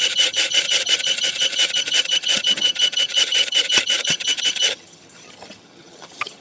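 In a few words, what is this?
metal detector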